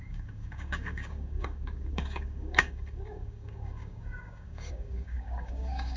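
Scattered light clicks and taps of thin laser-cut plywood and clear plastic model parts being handled and pressed together, the sharpest click nearly three seconds in, over a low steady hum.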